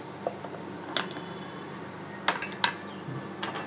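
Scattered light clinks of a metal spoon against kitchen dishes and containers, one ringing briefly, over a faint steady hum.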